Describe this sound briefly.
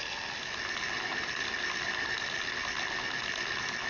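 Motor-driven hinge exerciser running steadily.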